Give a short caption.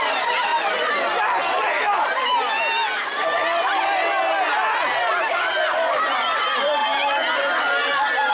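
Excited crowd of many voices screaming, shouting and cheering at once at close range, celebrating a win.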